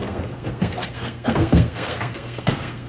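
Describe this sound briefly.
Scissors cutting the plastic packing straps on a large cardboard appliance box while the box is pushed and handled: scattered snips, knocks, rustles and scrapes of cardboard.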